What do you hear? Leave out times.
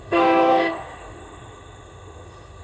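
Diesel locomotive horn.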